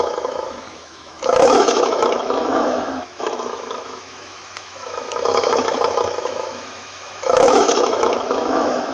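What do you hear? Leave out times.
Lion roaring repeatedly: a series of about five rough, breathy roars, some swelling up and fading, others starting abruptly.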